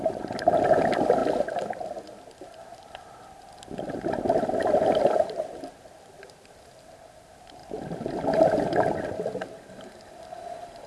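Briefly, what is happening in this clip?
Diver breathing through a scuba regulator underwater.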